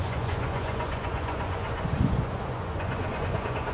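Wind rumbling on the camera microphone, steady and uneven, with a stronger gust about two seconds in.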